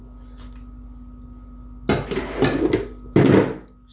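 Kitchen handling sounds during food preparation: after a quiet stretch with a faint steady hum, a run of loud knocks and rustles starts about halfway through, the loudest near the end.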